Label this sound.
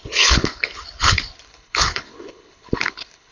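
footsteps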